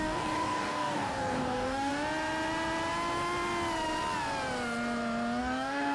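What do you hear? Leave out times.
FPV quadcopter's electric motors.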